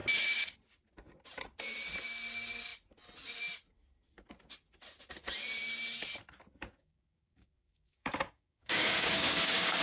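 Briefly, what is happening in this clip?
Cordless drill-driver with a long Torx security bit whining in many short bursts with pauses between them, backing screws out of a lawn mower's plastic housing.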